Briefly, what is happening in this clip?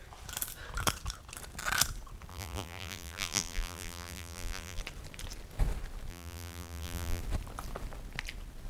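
Italian greyhounds crunching and chewing popcorn close to the microphone, a dense run of sharp crackling bites.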